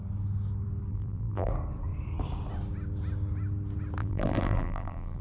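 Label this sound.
footsteps on bench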